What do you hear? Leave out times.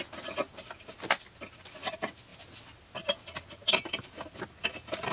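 Metal parts being handled and set in place, with scattered light clicks and knocks.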